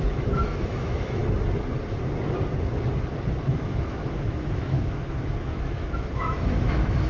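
Older Seoul subway Line 4 train (set 404, with a Mitsubishi GTO inverter) running between stations, heard from inside the car. A steady low rumble of wheels on rail and running gear, with a few faint short squeaks and clicks.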